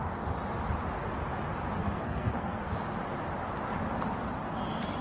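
Steady outdoor background rushing, with thin high bird chirps heard three times and a few faint clicks in the second half.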